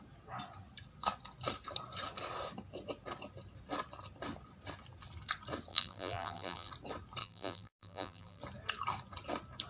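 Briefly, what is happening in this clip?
Wet squishing and sticky clicks of fingers mixing rice with masoor dal on a steel plate, mixed with close chewing and lip smacks, in short irregular bursts.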